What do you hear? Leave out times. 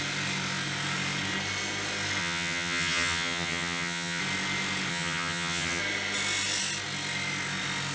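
A bench-mounted wheel runs steadily while a brass burner tube is polished against it.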